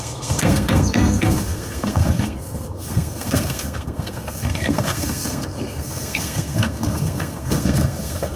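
Four loud knocks in quick succession about half a second in, then scattered light clicks and rustles of handling while hands work at an outdoor air-conditioning unit's wiring.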